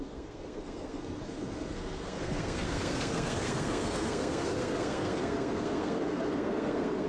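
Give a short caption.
Steam locomotive 34046 Braunton, a rebuilt Bulleid West Country class pacific, drawing a passenger train past.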